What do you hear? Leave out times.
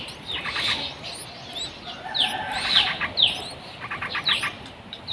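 Yellow-vented bulbuls chirping at the nest.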